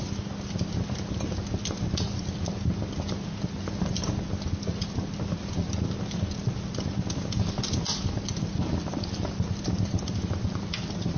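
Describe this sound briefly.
Typing on a laptop keyboard: a run of soft, irregular key clicks with a few sharper clicks, over a steady low rumble.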